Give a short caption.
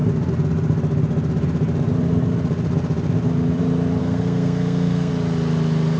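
A Chevrolet pulling truck's engine runs hard under load on a pull.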